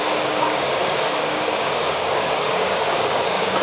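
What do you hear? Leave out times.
Cabin noise on the upper deck of a Volvo Olympian double-decker bus: a steady drone while it stands in traffic.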